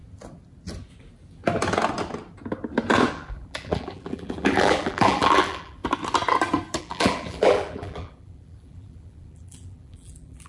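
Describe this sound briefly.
Glossy slime being pulled and stretched by hand, giving a run of sticky crackles and pops.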